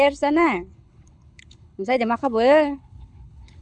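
Speech: two short, high-pitched voiced phrases, one in the first second and another about two seconds in, with quiet between.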